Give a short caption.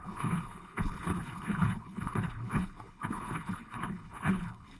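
Optimist dinghy's hull slapping and splashing through choppy water under sail, heard as a constant wash broken by many irregular knocks and splashes.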